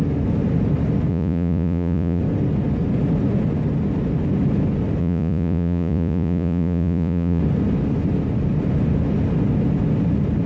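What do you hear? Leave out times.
Jet airliner cabin noise heard from a window seat: the engines and the rush of air over the fuselage make a low, unchanging drone.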